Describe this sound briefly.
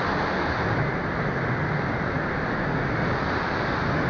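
Steady rush of wind over the onboard camera's microphone on an RC DG-1000 sailplane in flight, a dense, even noise that swells and eases slightly with the airflow.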